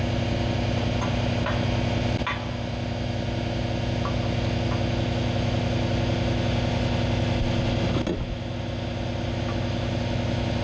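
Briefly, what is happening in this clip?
Scattered metal clinks and knocks of steel parts and tools being handled at a hydraulic shop press.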